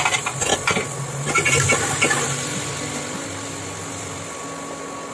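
A few clicks and knocks of a plastic chopper container against the pan, then a steady hiss that slowly fades: chopped onion sizzling in hot mustard oil.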